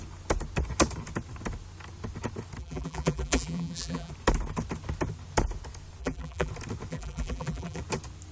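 Computer keyboard keys clicking in quick, irregular runs as text is typed.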